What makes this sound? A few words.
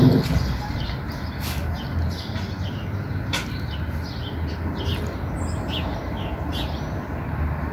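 dog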